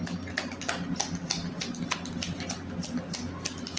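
Deck of tarot or oracle cards being shuffled by hand: a quick, irregular run of light card clicks and flicks, several a second, over a faint steady low hum.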